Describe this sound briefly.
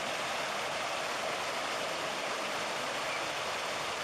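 Steady rush of water from a small rocky waterfall and stream.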